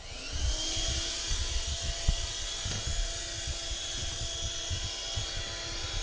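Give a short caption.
Canister vacuum cleaner running steadily with a high whine while vacuuming a tatami floor.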